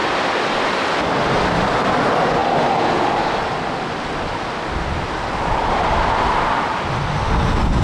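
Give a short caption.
Steady rushing outdoor noise with wind buffeting the microphone.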